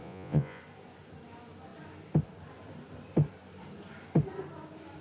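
A series of short, dull knocks, five in all, about a second apart, over faint background noise.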